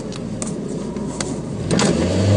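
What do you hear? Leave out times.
2007 Hyundai Tiburon GS's 2.0-litre DOHC four-cylinder revved from idle.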